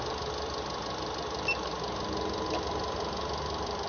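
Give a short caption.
Nissan Grand Livina's engine idling steadily.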